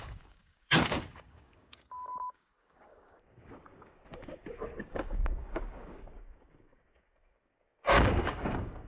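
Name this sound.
shotgun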